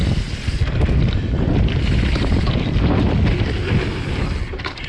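Wind buffeting the microphone over the tyre roar and chassis rattle of a mountain bike riding fast down a dirt trail, with a few sharper knocks near the end as it rolls onto a wooden bridge drop.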